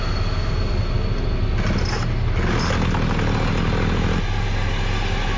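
Chainsaw engine running loud and steady at high revs.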